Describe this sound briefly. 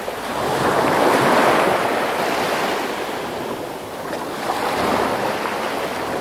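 Light waves washing onto a pebble beach.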